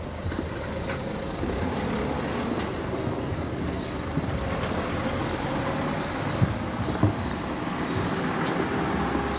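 City street traffic: a steady hiss of passing vehicles, with a faint engine tone that drifts slowly in pitch and small high ticks repeating about twice a second.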